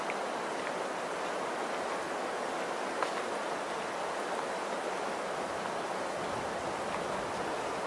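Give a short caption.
Steady rain falling: an even hiss.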